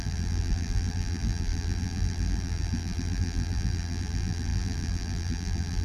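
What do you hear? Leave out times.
Ford F-550 bucket truck engine idling steadily while its hydraulic aerial boom is raised and extended, with a steady high whine over the low engine rumble.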